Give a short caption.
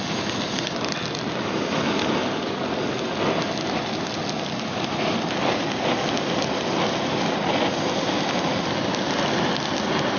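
Two handheld butane torches firing together, a steady loud flame noise as they sear the tops of nigiri sushi.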